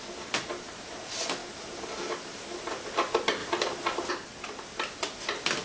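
Irregular light clicks and taps of fingers working small plastic parts on an RC model biplane's fuselage.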